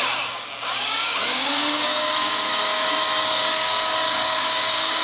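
Cordless drill-driver backing out a screw that holds the subwoofer's woofer in its cabinet. A couple of short bursts at the start, then the motor whine rises over about a second and holds steady.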